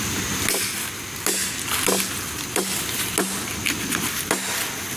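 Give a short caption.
A blade chopping into a skinned deer leg laid on a log.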